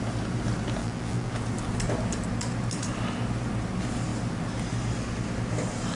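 Steady low electrical hum of room tone at a computer workstation, with a few faint, scattered clicks from working the keyboard and pen tablet while drawing.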